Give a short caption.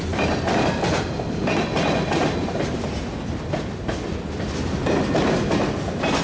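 Freight cars of a BNSF manifest train rolling past close by: a steady rumble of steel wheels on rail, with a continuous run of clicking and clattering as the trucks pass.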